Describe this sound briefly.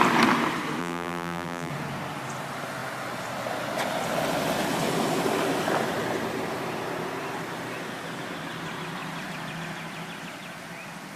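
A car passing on the street.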